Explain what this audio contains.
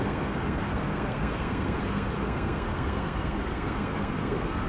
Soundscapes > Nature
040 BOTANICO AMBIENT BIRDS CITY 2
city, ambient, birds